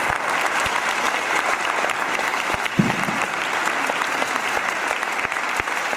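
Large audience applauding steadily, many hands clapping together in a dense, even patter.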